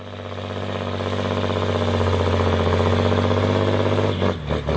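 Heavy engine running at a steady pitch, fading in at the start; the pitch drops about four and a half seconds in.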